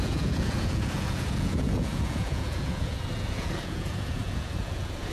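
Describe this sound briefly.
Motorcycle engine running steadily while riding, with a constant low rumble of engine and road noise.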